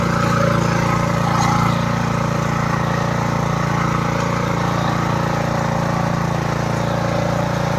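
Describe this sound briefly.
Engine of a two-wheel walk-behind power tiller running steadily at an even speed as the machine is driven along a road.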